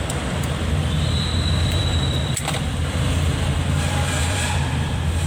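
A steady low mechanical hum, with a single sharp click a little before halfway through.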